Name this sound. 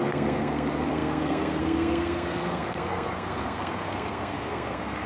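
outdoor ambience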